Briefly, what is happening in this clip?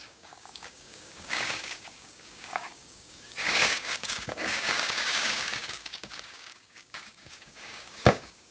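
Tissue paper rustling and crinkling in a cardboard shoebox as a pair of high heels is unwrapped and handled.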